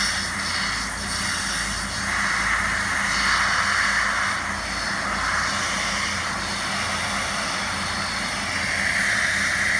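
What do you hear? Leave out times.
High-pressure water jet from a hydroblasting lance striking concrete: a loud, steady hiss that swells and eases as the lance sweeps across the surface, over a steady low hum.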